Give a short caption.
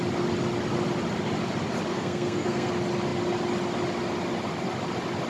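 Steady hum of a stationary MTR M-Train, mostly its air-conditioning and auxiliary equipment running, with a faint steady low tone.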